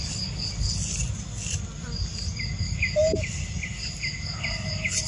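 Insects chirping outdoors: a faint high pulsing trill and a row of short repeated chirps, a few per second, over a low background rumble. A single short, sharp squeak about three seconds in is the loudest sound.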